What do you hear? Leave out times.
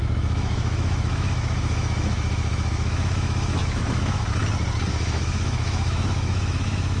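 Royal Enfield Interceptor 650's parallel-twin engine running steadily as the motorcycle is ridden, with small rises and falls in its note.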